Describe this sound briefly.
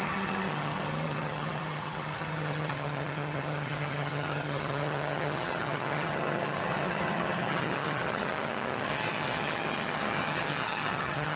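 Car engine running at speed, heard from inside the cabin.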